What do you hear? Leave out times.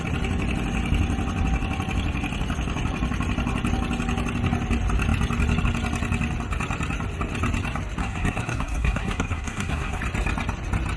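An engine running steadily and loudly, its firing heard as a fast, continuous pulse.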